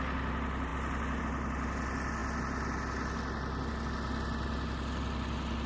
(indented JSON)
{
  "title": "machines mining sand, Torun Poland",
  "date": "2011-04-05 12:24:00",
  "description": "digging sand by the riverside",
  "latitude": "53.00",
  "longitude": "18.58",
  "altitude": "34",
  "timezone": "Europe/Warsaw"
}